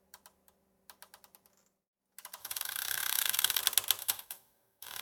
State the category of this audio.
Sound effects > Objects / House appliances